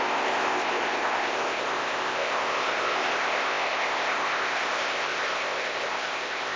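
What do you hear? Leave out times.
Model trains running on a layout, a steady rushing rumble of wheels and motors on the track.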